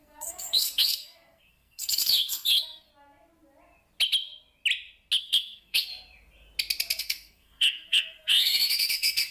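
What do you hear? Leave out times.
Orange-headed thrush (anis merah) singing in full voice.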